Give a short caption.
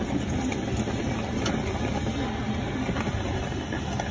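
An engine's steady low drone, running evenly, with a few faint clicks over it.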